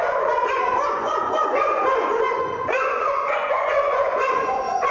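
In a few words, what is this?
dogs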